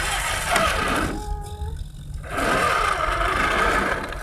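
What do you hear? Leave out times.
Radio-controlled RC4WD Trailfinder 2 scale crawler's electric motor and geared drivetrain whining in short stop-start bursts as it climbs, with its tyres scrabbling on loose rock.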